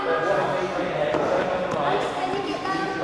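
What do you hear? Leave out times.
Background chatter of children's voices in an indoor cricket hall, broken by about half a dozen sharp thuds of hard cricket balls striking.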